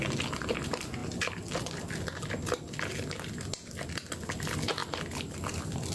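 A soaked Dermythol Green soap bar and thick lather being squeezed and kneaded between hands in a basin of foam: continuous wet squelching with many quick crackling pops of bubbles.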